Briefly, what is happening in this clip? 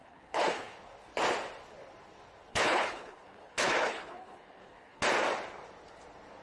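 Revolver shots fired during a timed action-shooting stage: about thirty sharp reports in quick strings, each with a short echoing tail.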